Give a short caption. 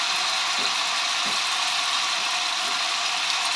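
Oil sizzling steadily in a wok as a dark instant rawon spice paste fries in it, with a few faint pops.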